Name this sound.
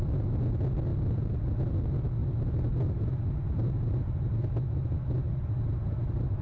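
rumble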